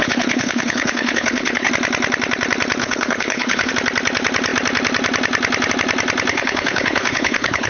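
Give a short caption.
Petter PH1 single-cylinder air-cooled diesel stationary engine running steadily, with a rapid, even firing beat.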